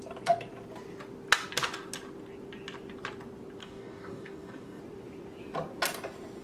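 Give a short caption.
Racquet stringing machine being worked by hand: sharp clicks and light rattles of the string clamps and tension head as string is pulled and tensioned, coming in irregular clusters over a faint steady hum.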